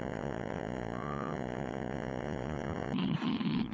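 Motorcycle engine idling with a steady hum. The hum cuts off abruptly a little after three seconds in and is followed by quieter, uneven sounds.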